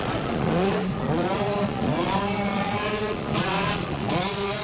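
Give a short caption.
An off-road vehicle's engine revving hard. Its pitch sweeps up and falls back again and again as the throttle is worked.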